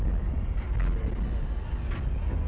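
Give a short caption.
Ride vehicle moving through a dark-ride scene.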